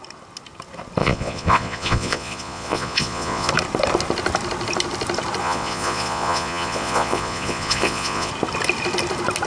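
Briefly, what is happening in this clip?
Water heard underwater.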